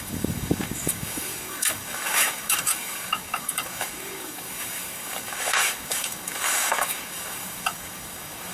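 Scattered clicks and light knocks of tools and parts being handled during clutch reassembly on a car, with one sharp, louder click near the middle.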